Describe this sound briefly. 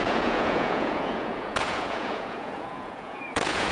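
Huge aerial firework crackers bursting with ear-piercing bangs.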